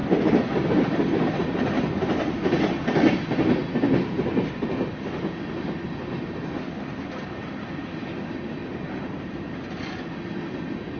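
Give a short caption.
Coal hopper cars of a freight train rolling past, their steel wheels clicking over rail joints in a steady clatter.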